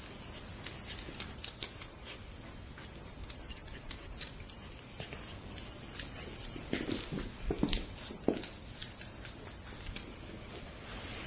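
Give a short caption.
Squeaky mouse cat toy squeaking in fast, high-pitched runs, almost without a break, as a dog plays with it. A few dull knocks come in among the squeaks.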